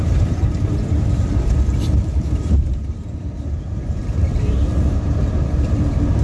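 Shuttle bus running, heard from inside the cabin: a steady low rumble of engine and road noise that eases for a moment about three seconds in, then picks up again.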